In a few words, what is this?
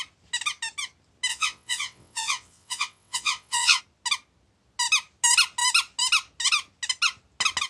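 squeaky toy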